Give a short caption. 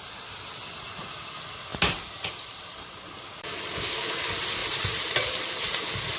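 Chopped red onions sizzling in hot cooking oil in a stainless steel pot.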